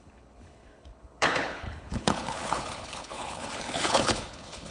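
Cardboard box being handled and lifted off: rustling and scraping of cardboard with several sharp knocks, starting suddenly about one and a half seconds in after a quiet moment.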